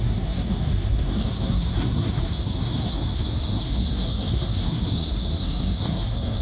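Wind buffeting the microphone in a low, fluctuating rumble over a steady hiss of heavy rain.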